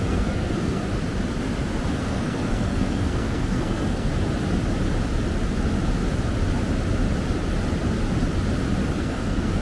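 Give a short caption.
Waterfall and white-water rapids pouring into a rocky stream pool: a steady, loud rush of falling water.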